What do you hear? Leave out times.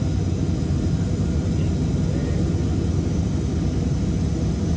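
Steady low rumble inside an Airbus A320 passenger cabin in flight: jet engine and airflow noise heard from a window seat.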